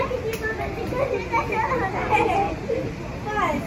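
Indistinct voices of children and other people talking and calling out in the background.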